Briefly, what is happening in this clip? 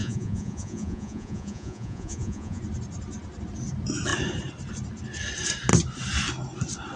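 A coin scratching the coating off a paper scratch-off lottery ticket in short, faint bursts.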